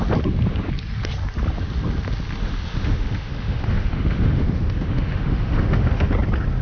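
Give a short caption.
Wind buffeting the camera microphone on a moving bicycle: a steady loud rumble, with scattered small ticks and clicks over it.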